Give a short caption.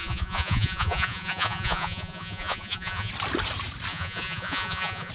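A dog pawing and digging in wet mud, with irregular wet squelching and splashing.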